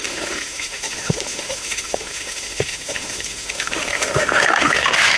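Underwater bubbling and rushing of air bubbles streaming around the camera. It builds up about three and a half seconds in and is loudest near the end, after a faint steady whine with a few scattered clicks.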